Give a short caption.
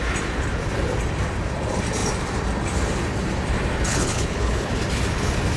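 Covered hopper cars of a grain train rolling past, a steady rumble of steel wheels on the rails with a few brief higher-pitched streaks of wheel noise.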